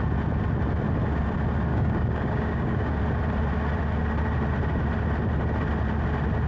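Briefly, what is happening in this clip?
Kawasaki Z H2 motorcycle's supercharged inline-four engine running steadily while riding, an even low engine note with a thin steady whine above it.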